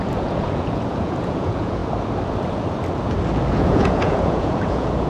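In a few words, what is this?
river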